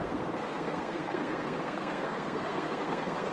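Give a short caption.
Small stream running steadily: an even, continuous rush of flowing water close by.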